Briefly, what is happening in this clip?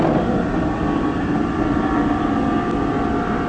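HP DeskJet 4100-series inkjet printer's motor and mechanism running during its factory reset.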